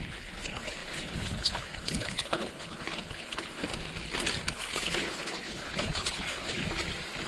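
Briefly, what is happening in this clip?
Mountain bike rolling along a sandy dirt singletrack: steady tyre and wind noise on the microphone, with scattered rattles and knocks from the bike over bumps.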